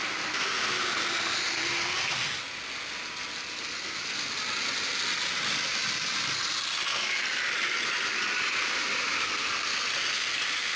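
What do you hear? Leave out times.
Lego electric trains running on plastic track: a steady motor whir and wheel rattle that swells and fades as the trains move about.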